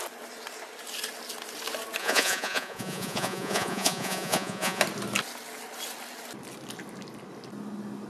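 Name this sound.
food handling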